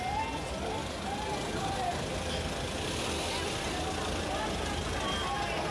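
City street traffic at night: a steady low rumble of cars on the road, with faint distant voices over it.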